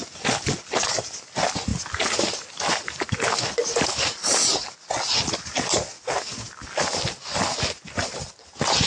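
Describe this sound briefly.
Footsteps of a hiker walking down a mountain trail, an uneven run of short scuffs and steps with small gaps between them.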